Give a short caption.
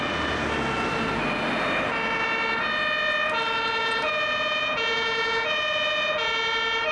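German two-tone Martinshorn siren on approaching fire engines, steadily alternating between a high and a low tone.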